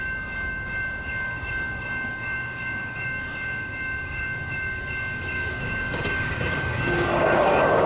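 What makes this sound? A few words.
crossing bell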